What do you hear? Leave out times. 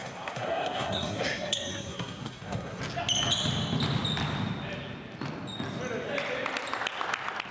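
Indoor basketball game: players' voices calling out over the thud of the ball bouncing on the hardwood gym floor.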